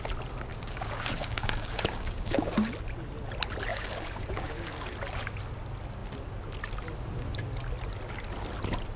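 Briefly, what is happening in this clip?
Splashing and sloshing water as a hooked trout thrashes at the surface and is scooped into a landing net, many short sharp splashes over a steady wash of moving water.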